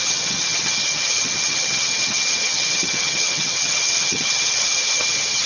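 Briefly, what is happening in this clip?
Automatic truck tyre washer's water jets spraying at full pressure, a loud steady hiss with water splashing onto the metal floor grates. A thin, steady high tone runs through it.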